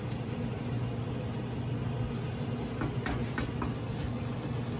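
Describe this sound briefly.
Wooden spatula stirring a thick, chunky stew in a metal pot, with scattered knocks and scrapes against the pot, over a steady low hum.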